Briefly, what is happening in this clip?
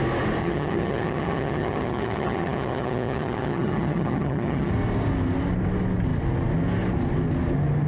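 Dirt-track SportMod race car's V8 engine, heard from inside the cockpit, pulling hard on the throttle.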